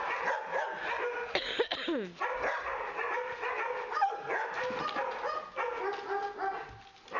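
Several dogs barking and yipping over one another in a near-continuous chorus, with one yelp about one and a half seconds in that falls sharply in pitch.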